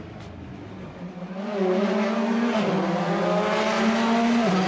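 Rally car approaching at speed, its engine at high revs. It is faint at first and grows loud about two seconds in, and the engine note drops a step twice as it nears.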